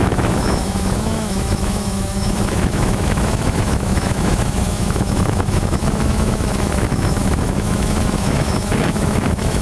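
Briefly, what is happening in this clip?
DJI Phantom quadcopter's four electric motors and propellers buzzing steadily in flight, heard close up from the GoPro mounted under the drone, the pitch wavering up and down as the motors adjust.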